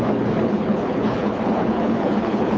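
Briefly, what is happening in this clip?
Loud, steady drone of a cruise ship's engine-room machinery: a constant low hum under an even hiss.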